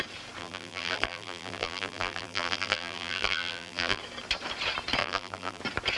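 Irregular hammer blows and clatter of hand tools on rock, as men drill holes for dynamite charges.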